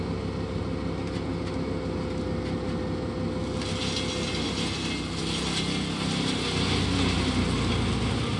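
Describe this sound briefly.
Scania R620's V8 engine running steadily under load, driving a truck-mounted Bruks wood chipper.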